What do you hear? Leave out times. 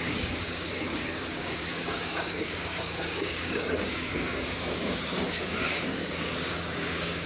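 High-pressure water spray from a self-serve car wash wand, hissing against a car's body, over a steady low hum.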